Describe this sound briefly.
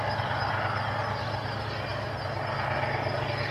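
A GE diesel-electric freight locomotive running under power as it passes, with a steady low engine drone, and the rumble of its freight cars rolling on the rails following behind. A thin steady high tone and a few faint bird chirps sit over it.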